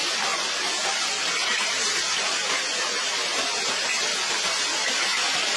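Steady hiss of water, with a few faint ticks about two seconds apart.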